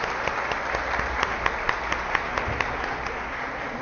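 Audience applauding steadily, a dense patter of many hands clapping, thinning slightly toward the end.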